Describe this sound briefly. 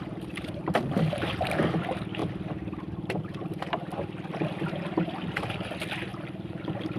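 Water slapping and knocking against the hull of a small boat on choppy sea, with wind on the microphone.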